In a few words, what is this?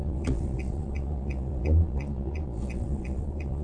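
car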